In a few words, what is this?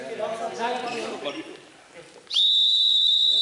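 whistle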